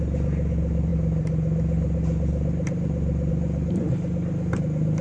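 A steady low machine hum with several fixed tones, with a few faint sharp clicks.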